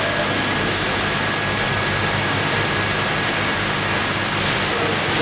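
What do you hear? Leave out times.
Steady industrial din in a chemical plant's tank hall: an even, hiss-like machinery and ventilation noise over a low hum.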